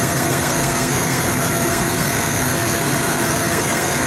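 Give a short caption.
Loud, steady engine whine and rotor noise of a hovering helicopter, heard from inside the cabin at the open door.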